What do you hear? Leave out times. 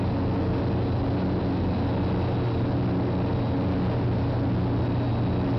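Large motor-driven plant machinery running steadily: a loud, constant hum with several held low tones and a faint high whine.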